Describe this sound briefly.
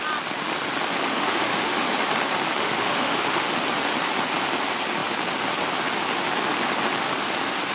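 Heavy rain falling steadily, splashing on wet concrete.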